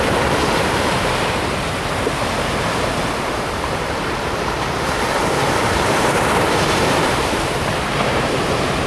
淡水, Tamsui District, New Taipei City - the waves
On the beach, Sound of the waves
Zoom H2n MS+XY
New Taipei City, Taiwan